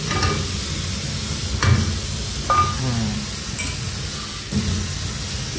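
Water running steadily from a kitchen tap, with a few clinks and knocks of a pot, while rice is being prepared.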